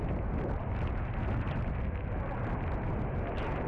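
Athirappilly Falls in monsoon flow: a loud, steady roar of falling water.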